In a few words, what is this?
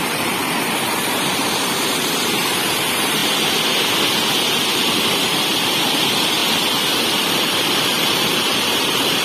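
stream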